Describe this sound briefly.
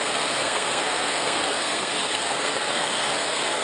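Bixler 3 RC plane in flight, heard from the GoPro mounted on it: its electric pusher motor and propeller whirring with heavy wind rush over the camera, steady throughout.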